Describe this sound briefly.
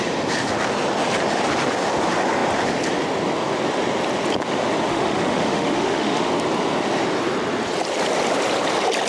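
Surf washing onto a beach: a loud, steady rushing noise with scattered short crackles through it.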